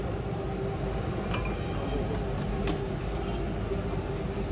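Outdoor street-food stall ambience: a steady low rumble with background voices, and a few light clinks of utensils against bowls, sharpest about three seconds in.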